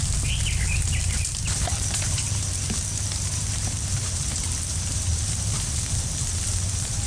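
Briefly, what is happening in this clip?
Forest ambience.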